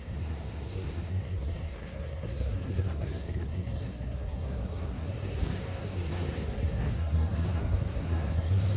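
Freight train cars rolling past with a continuous heavy rumble, wheels squealing high on the rails.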